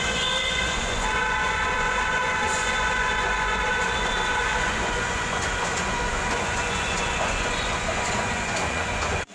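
Metro train running past: a steady whine of several held tones over a heavy low rumble, cut off abruptly near the end.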